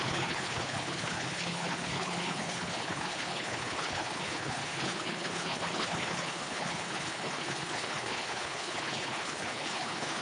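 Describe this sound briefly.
Heavy rain pouring down, a steady, even downpour that holds at the same loudness throughout.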